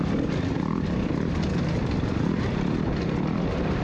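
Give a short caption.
Off-road dirt bike engine being ridden hard, its revs rising and falling constantly as the throttle is worked, with quick up-and-down sweeps over the latter half.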